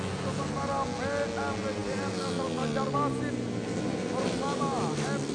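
Four-stroke 130 cc underbone racing motorcycles revving hard as a pack passes, their engine pitch climbing in short rising sweeps and falling away in a long drop as the bikes go by.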